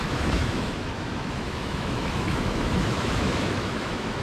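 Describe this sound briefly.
Ocean surf on a beach: a continuous wash of waves.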